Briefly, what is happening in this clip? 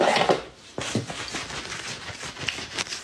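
Rustling, knocks and clicks of a phone being handled and moved.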